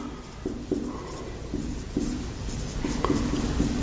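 Marker pen writing on a whiteboard in a series of short, irregular strokes, over a steady low hum.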